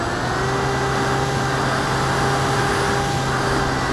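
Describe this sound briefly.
ParkZone Icon A5 RC plane's electric motor and propeller whining, heard from on board the plane.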